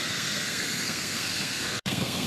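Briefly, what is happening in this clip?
7¼ in gauge miniature steam locomotive hissing steam as it passes, pulling riding cars.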